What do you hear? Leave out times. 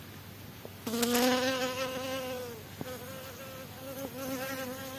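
A flying insect buzzing close by in two spells.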